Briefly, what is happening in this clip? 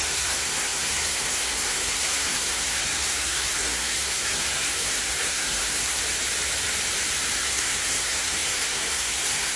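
Man-made rock waterfall pouring over stepped ledges into a pond: a steady rush of falling water, with a low rumble underneath.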